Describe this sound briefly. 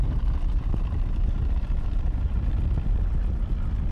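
A small outboard motorboat under way on open sea.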